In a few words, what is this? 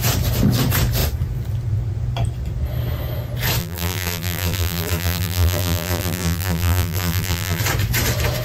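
plaster rubbing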